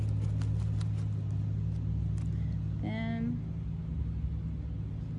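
Fingertips wiping the dried florets off a sunflower seed head: light, dry scratching strokes, over a steady low rumble. A short voiced sound comes about two and a half seconds in.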